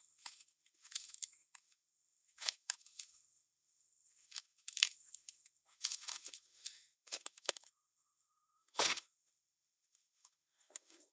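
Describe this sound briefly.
Dry leaves and twigs crackling and snapping as hands rummage through mangrove leaf litter and mud in search of mangrove clams.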